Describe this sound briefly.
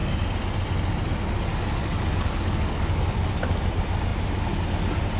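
A line of classic cars, among them a Fiat 127, MG roadsters, a BMW 02-series and a Mercedes SL, driving slowly past one after another, their engines and tyres making a steady low rumble.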